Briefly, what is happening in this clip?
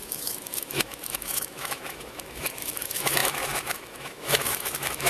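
Small neodymium magnet balls clicking and rattling against one another as clumps of them are pulled apart and pressed onto a large sculpture of magnet balls. They come in spells of rapid fine clicks with short lulls between.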